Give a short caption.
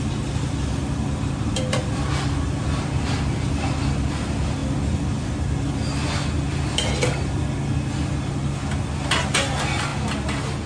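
Large iron tawa with a giant paratha cooking, under a steady low mechanical hum.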